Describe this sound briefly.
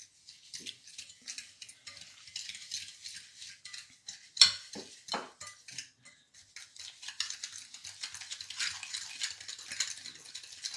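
A metal fork rapidly beating egg and sugar in a ceramic bowl, the tines clinking and scraping against the bowl in a fast, continuous patter.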